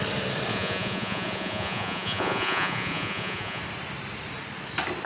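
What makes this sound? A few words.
metal tools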